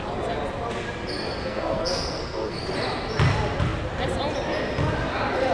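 Basketball bouncing on a hardwood gym floor, with heavy thumps about three and a half and five seconds in, and short high sneaker squeaks on the court. A steady din of distant voices echoes in the gym.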